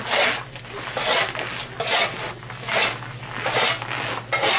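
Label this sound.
snow scraping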